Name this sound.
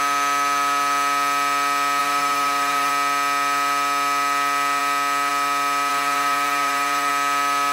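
hum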